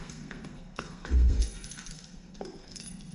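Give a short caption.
Irregular handling noise of a chainsaw's plastic sprocket cover being cleaned by gloved hands: knocks, clicks and short scrapes of the cover and nearby tools on cardboard.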